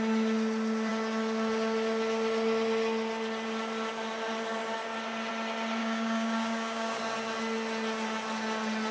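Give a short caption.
Electric random orbital sander running steadily as it sands Azek cellular PVC trim with 120-grit paper: a constant motor hum whose pitch shifts only slightly.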